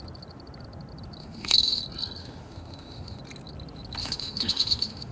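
A cricket chirping steadily in a high, fast-pulsing trill. Over it comes a sharp click about one and a half seconds in, and a cluster of clicks and scrapes near the end as a hook is worked out of a small shark on gravel.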